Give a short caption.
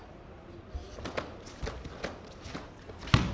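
Sharp snaps of a karate gi and bare feet striking a foam competition mat as a kata is performed, several quick strikes spread out.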